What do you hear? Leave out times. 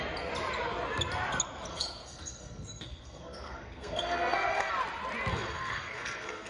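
Basketball game play in a gymnasium: voices calling out and talking over the ball being dribbled, with a few sharp thuds, all echoing in the hall.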